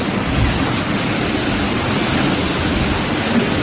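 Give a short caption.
Steady splashing of a small waterfall spilling from a spout into a fish pond.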